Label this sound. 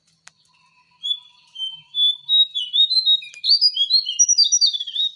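songbird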